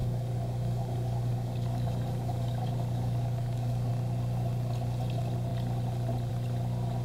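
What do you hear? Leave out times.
Aquarium filter running: a steady low hum with faint trickling water.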